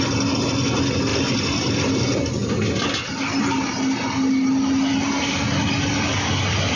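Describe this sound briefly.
Ashok Leyland 14-tyre truck's diesel engine running at road speed, heard from inside the cab with road noise.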